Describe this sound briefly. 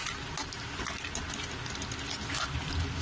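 Metal spoon stirring thick tomato gravy in a pan, with irregular clicks and taps of the spoon against the pan and a few short scraping strokes.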